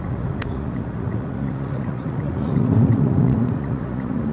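Road and engine noise heard inside a moving car's cabin: a steady low rumble with an even hum, swelling briefly around the middle, and a single small click about half a second in.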